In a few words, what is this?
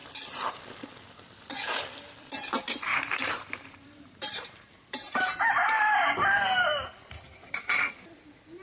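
frying food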